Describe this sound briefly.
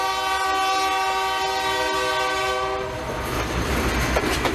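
Freight train pulled by EMD GP-series diesel locomotives passing close by: a low engine rumble.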